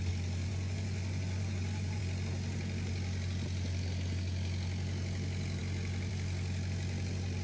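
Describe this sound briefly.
Fishing boat's engine running steadily at idle, an even low hum that does not change in pitch or loudness.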